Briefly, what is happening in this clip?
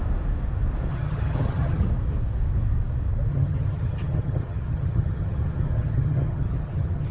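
Steady low rumble of a rubber-tyred road tourist train running, heard from on board.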